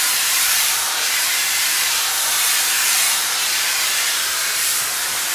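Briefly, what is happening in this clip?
Kärcher SC 1020 steam cleaner: two sharp clicks of the hand nozzle being handled.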